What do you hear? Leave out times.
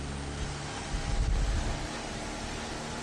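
Renault R2067 Goelette truck driving, its engine running steadily.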